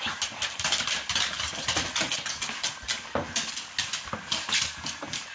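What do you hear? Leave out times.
A dog's claws clicking and skittering on a wooden floor as it moves about excitedly.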